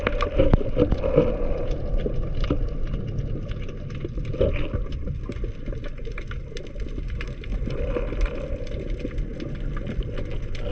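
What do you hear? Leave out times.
Water sloshing and gurgling, with several sharp knocks.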